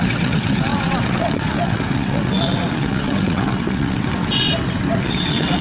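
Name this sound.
crowd voices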